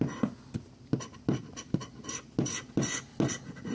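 A scraper tool scratching the coating off a scratch-off lottery ticket in a run of short, quick strokes, roughly three a second.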